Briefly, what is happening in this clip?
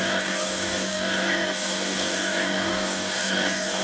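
Hose-fed paint spray gun spraying finish: a steady motor hum from the air supply with a high spray hiss that breaks off briefly many times as the trigger is released and pulled.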